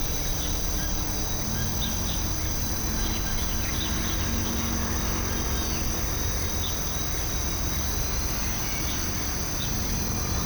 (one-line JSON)
{"title": "南坑口, Baoshan Township - Facing farmland", "date": "2017-09-15 07:18:00", "description": "Facing farmland, Bird call, Traffic sound, Binaural recordings, Sony PCM D100+ Soundman OKM II", "latitude": "24.72", "longitude": "120.96", "altitude": "69", "timezone": "Asia/Taipei"}